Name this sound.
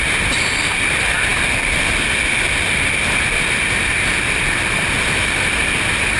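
river water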